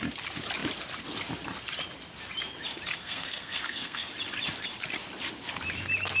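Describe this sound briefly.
Young hogs grunting and snuffling as they move about in their pen, with irregular short grunts and scuffling throughout.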